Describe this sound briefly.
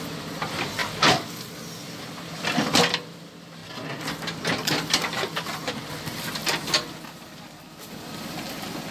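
JCB backhoe loader's diesel engine running steadily while the backhoe bucket digs into rocky soil, with repeated sharp knocks and clatters of stones against the steel bucket.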